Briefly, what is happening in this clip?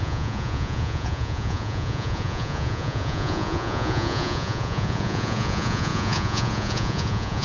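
Steady low rumble of idling motorbike engines and street traffic at a stop.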